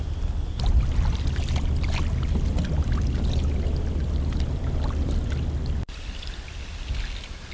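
Kayak paddle strokes splashing and water trickling off the blades, over a steady low rumble. About five and a half seconds in, the sound cuts abruptly to quieter, sparser lapping and drips.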